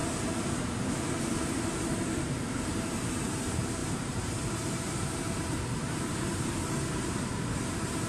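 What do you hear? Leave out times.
Automatic spray painting machine for cabinet doors running: a steady mechanical drone.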